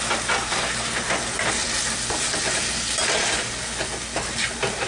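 Chickpeas sizzling in oil and a tomato-spice masala in a stainless steel pot while a metal spoon stirs them, its strokes scraping against the pan. One louder scrape comes about three seconds in.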